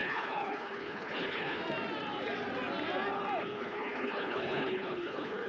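Football crowd shouting and cheering after a goal, many voices overlapping at a steady level.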